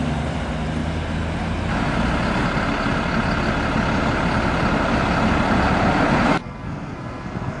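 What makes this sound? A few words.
bus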